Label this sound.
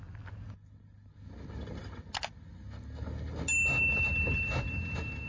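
truck engine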